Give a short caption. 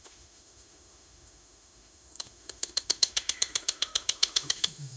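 Cat yowling.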